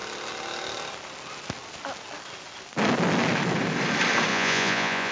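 Motorbike engines running in the street, then about three seconds in a sudden loud explosion whose rumbling roar carries on.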